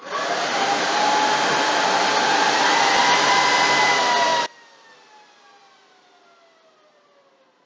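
Dell PowerEdge R900 server's cooling fans spinning up at power-on: a very loud rush of air with a high whine. It drops off suddenly about four seconds in, leaving a faint whine that falls in pitch as the fans slow.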